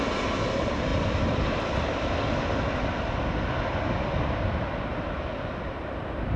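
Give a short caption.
Jet airliner passing.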